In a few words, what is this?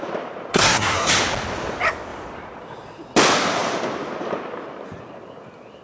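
fireworks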